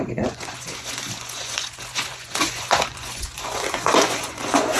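Plastic mailer bag crinkling and rustling as it is cut open and handled, with a couple of sharper crackles about two and a half and three and a half seconds in.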